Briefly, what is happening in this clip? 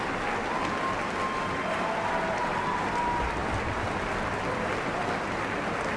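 Large theatre audience applauding steadily: an ovation after the performance.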